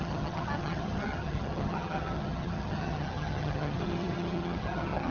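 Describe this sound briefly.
Tour bus's diesel engine idling, a steady low rumble.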